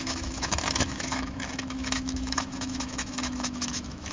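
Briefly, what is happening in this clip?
Scissors cutting through a paper pattern: a run of crisp snips, irregularly spaced, with the paper rustling as it is turned.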